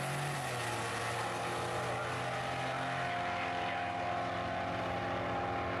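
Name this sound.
drag racing car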